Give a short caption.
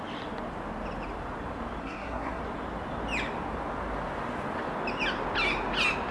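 Birds calling in short, harsh calls.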